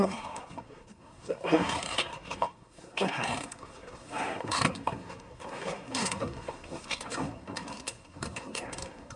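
A wrench working a seized, rusty bolt loose: a series of squealing groans that fall in pitch, the loudest right at the start, mixed with clicks and knocks of the tool on metal.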